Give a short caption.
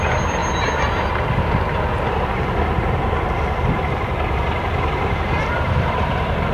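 Class 31 diesel locomotive running past with a train of coaches: a steady engine drone with a faint whine.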